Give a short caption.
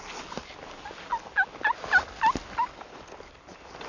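Turkey calling: a few short notes.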